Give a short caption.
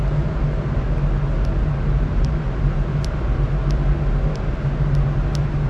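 A glass cold trap is worked free of its clamp and lifted out of a stainless-steel Dewar flask.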